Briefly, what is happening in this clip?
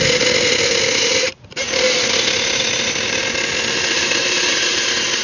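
Cordless drill spinning a wooden stick through a blade-fitted dowel-making jig, with a steady motor whine over the rasp of the cutter shaving the wood round.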